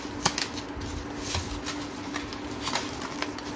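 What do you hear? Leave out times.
A cardboard box insert being handled and opened, with scattered rustles and light knocks.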